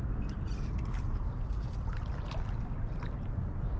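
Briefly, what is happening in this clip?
Wind buffeting the microphone as a steady low rumble.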